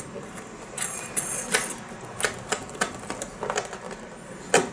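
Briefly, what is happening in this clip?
Irregular light clicks and taps of hands handling wires and plastic connectors in a scooter's wiring.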